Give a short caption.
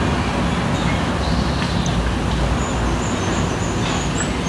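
Outdoor yard ambience: a steady background hiss and faint low hum, with scattered short bird chirps.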